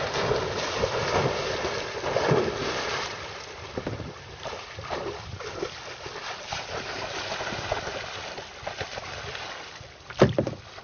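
Water splashing loudly for the first three seconds as a cow runs through shallow river water, then softer water sounds around the kayak with wind on the microphone. A sharp knock comes about ten seconds in.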